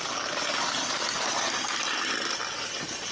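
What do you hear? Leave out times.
Trackmaster Iron Bert battery-powered toy engine running on plastic track.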